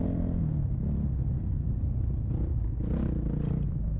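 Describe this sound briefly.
Motocross bike engine running hard on a dirt track, its pitch rising and falling over and over as the rider opens and closes the throttle, with short knocks and clatter from the bike.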